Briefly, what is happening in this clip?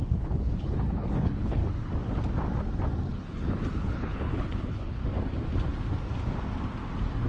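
Wind buffeting the microphone of a bicycle-mounted action camera while riding, over a steady low rumble of road and traffic noise.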